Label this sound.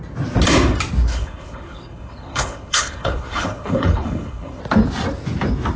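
staple gun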